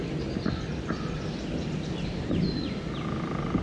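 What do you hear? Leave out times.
Wild birds calling: short high chirps and quick down-slurred whistles.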